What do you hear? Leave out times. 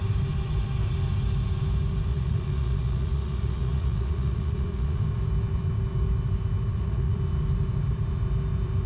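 Z 20500 double-deck electric train running, heard from the driver's cab.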